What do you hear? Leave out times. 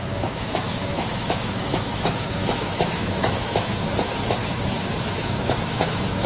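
Automatic 0603 inductor testing and packaging machine running.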